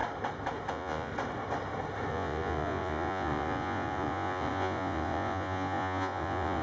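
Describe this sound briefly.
Heavy quarry machinery running: the diesel engines of tracked excavators and a mobile rock crusher, with a steady rapid rattling clatter over the engine drone.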